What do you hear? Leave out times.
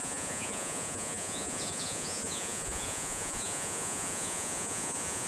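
Steady high-pitched chorus of insects.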